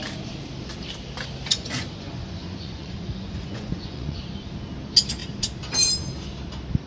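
A steady low machine hum with scattered sharp metallic clicks, and a short run of louder, ringing metal clinks between about five and six and a half seconds in.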